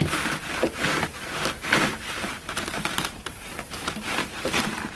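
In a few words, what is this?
cloth wiping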